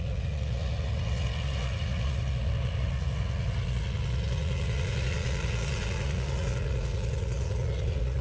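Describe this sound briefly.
Antonov An-2's nine-cylinder radial engine running at taxi power as the big biplane rolls past, a loud, steady drone.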